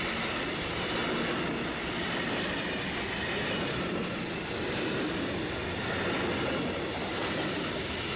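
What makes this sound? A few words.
freight train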